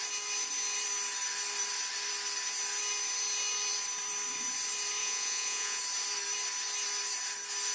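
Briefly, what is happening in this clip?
Porter-Cable bench belt sander running with a steady whine while cut steel pieces are held against the belt, grinding their edges clean before welding.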